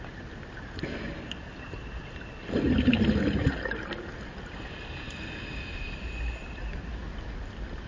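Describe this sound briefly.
Muffled underwater sound picked up through a camera housing.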